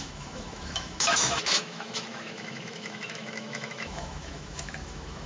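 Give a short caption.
Short metallic clinks and rattles from the arbor bolt and blade flange of an old SDK L-806 metal-cutting circular saw as the bolt is worked loose and taken out.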